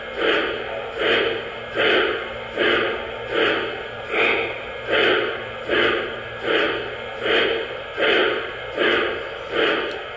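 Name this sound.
model train sound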